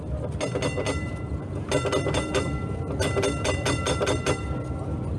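Heritage tram's warning bell rung in quick repeated strokes, in several bursts about half a second in, near the middle and again at the end, to clear pedestrians off the track. It rings over the low rumble of the tram running.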